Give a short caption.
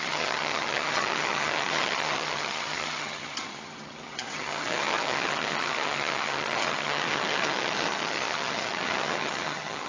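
Ocean waves washing onto a sandy beach, the surf rising and falling in two long swells.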